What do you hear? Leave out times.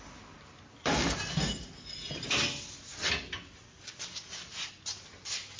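Homemade tire bead breaker being worked on a small lawnmower tire: a run of irregular metal clunks and knocks as the lever is pushed down and the tire is shifted and turned by hand.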